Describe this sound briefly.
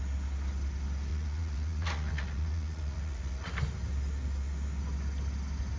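Heavy cab-over truck's diesel engine running with a steady low rumble as the truck crawls slowly over a rough dirt track, growing slightly louder as it approaches.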